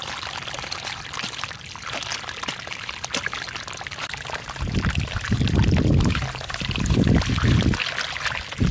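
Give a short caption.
Muddy water running and trickling through a shallow channel cut in wet soil, with a hoe scraping and chopping into the mud.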